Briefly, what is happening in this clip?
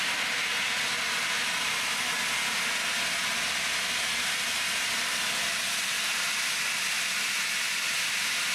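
Loud steady hiss of steam escaping from the steam locomotive LNER A4 4498 Sir Nigel Gresley. It starts suddenly and carries on without a break.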